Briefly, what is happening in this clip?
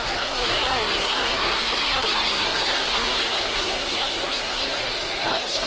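Water jetting from spray bars into a circular fish-hatchery tank, splashing steadily onto the surface.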